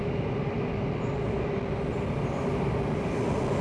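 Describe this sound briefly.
MRT train running, heard from inside the passenger car: steady rolling noise of the wheels on the track with a held hum and a fainter high whine.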